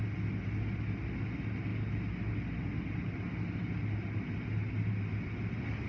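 Automatic tunnel car wash heard from inside the car: a steady low hum of the wash machinery under a continuous wash of cloth strips and water spray sweeping over the windshield.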